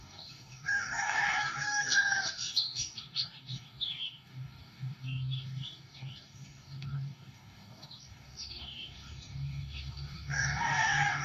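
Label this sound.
bird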